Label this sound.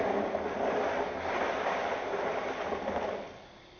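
trash can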